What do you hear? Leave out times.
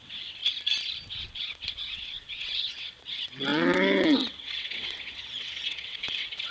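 A Holstein cow in labour, calving, mooing.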